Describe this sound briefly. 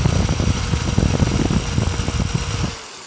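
Cordless drill running steadily, spinning a twisted wire drawn against a hand-held tapered steel tool to flatten it into interlock wire.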